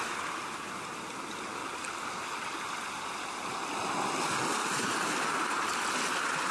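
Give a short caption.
Ocean waves breaking and washing up a beach.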